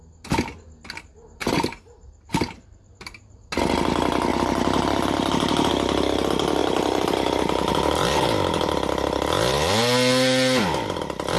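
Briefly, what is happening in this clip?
Nakashi 26cc two-stroke brushcutter engine with a propeller, flooded, being flipped over by hand.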